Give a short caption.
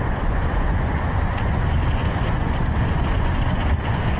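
Steady wind noise buffeting the microphone of a bicycle-mounted action camera while riding, over the rumble of tyres on a gravel path.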